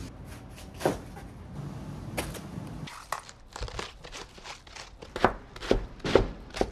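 Kitchen knives chopping cabbage on a cutting board: sharp knocks, a few scattered at first, then a quick run of loud chops about three or four a second over the last few seconds.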